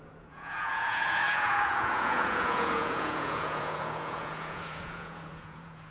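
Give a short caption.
Camouflaged MINI Clubman prototype driving on a race track: its engine fades as it moves away.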